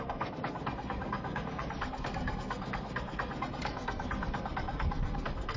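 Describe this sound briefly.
Tractor engine idling steadily.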